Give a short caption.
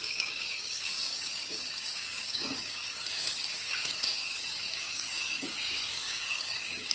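Flour-coated chicken pieces deep-frying in plenty of hot oil in a wok, with a steady high sizzle. A few knocks of the tongs against the pan come through it as the pieces are moved.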